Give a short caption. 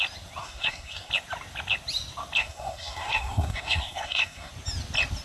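Jungle bush quail calling: a string of short, sharp chirps at irregular intervals.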